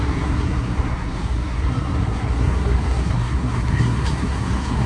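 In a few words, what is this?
diesel engine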